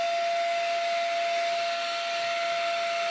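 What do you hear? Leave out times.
Ash vacuum cleaner running steadily with a high, even whine over rushing air as its hose sucks up ash.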